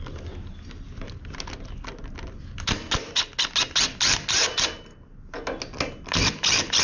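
Cordless DeWalt brushless impact driver hammering in short trigger pulses as it breaks loose the cylinder-head bolts of a single-cylinder Briggs & Stratton overhead-valve engine. The rattling comes in two runs: about two and a half seconds in for roughly two seconds, and again near the end for about a second.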